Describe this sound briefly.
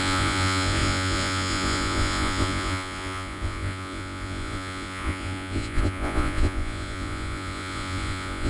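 Skis sliding and scraping over groomed snow on a fast downhill run, as a steady rushing hiss, with a few short knocks.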